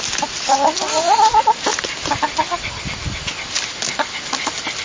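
Backyard chickens clucking, with one drawn-out wavering call about a second in and a few short clucks a little later, among scattered short sharp taps.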